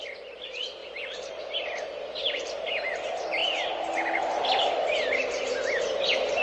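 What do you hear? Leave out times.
Many small birds chirping in a dense, overlapping chorus over a steady wash of sea that swells and ebbs.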